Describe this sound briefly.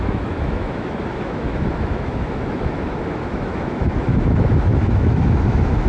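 Wind buffeting the microphone.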